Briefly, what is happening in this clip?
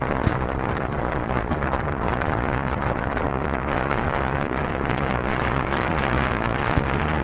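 Steady, loud wind noise buffeting the microphone, with no distinct firework bursts standing out.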